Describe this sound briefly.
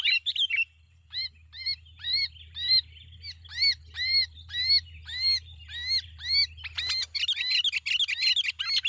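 Sooty-headed bulbul held in the hand giving distress calls.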